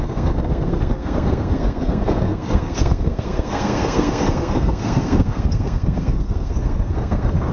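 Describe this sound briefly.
Passenger train running at speed, heard at an open carriage door: a loud, steady rumble of wheels on the rails mixed with rushing air.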